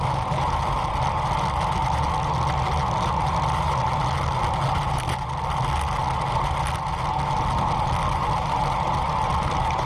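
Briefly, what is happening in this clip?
Steady wind rush and road rumble from a camera riding on a moving road bike.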